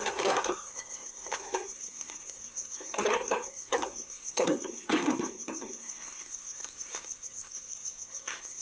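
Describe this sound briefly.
Insects chirping in a steady, high, rapidly pulsing trill.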